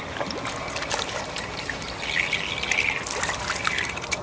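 Hooked crucian carp splashing and thrashing at the pond's surface as it is drawn in on a float rod: a quick run of small splashes and trickling water, busiest midway, that stops near the end.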